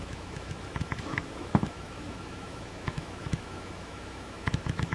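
Light taps and soft knocks of a hand handling a cardboard shoebox: a few scattered ones, then a quick cluster near the end.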